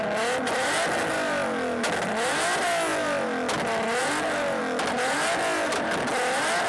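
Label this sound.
car engine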